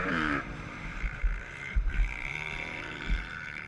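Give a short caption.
Motocross bike engine heard from a camera mounted on the bike, revving hard and backing off again and again as the rider opens the throttle out of the turns and shuts off into them. Sharp knocks come now and then from the bike over the rough dirt.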